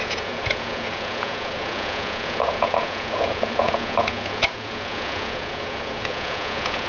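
Light plastic clicks and knocks, a faint few about half a second in and then a cluster of sharper ones from about two and a half to four and a half seconds in, as a dismantled Siemens Gigaset C240 cordless phone handset and its bare circuit board are set down into the plastic charging cradle.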